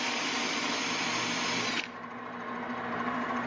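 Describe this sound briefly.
A wire wheel on a drill scrubbing loose carbon and debris off the head of an engine valve spinning in a metal lathe: a steady, loud brushing whir.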